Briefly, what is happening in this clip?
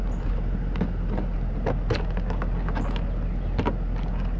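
Scattered sharp cracks and clicks of a live blue crab's shell and legs being pried and torn apart by hand, over a steady low mechanical hum.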